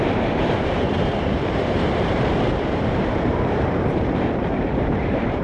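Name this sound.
wind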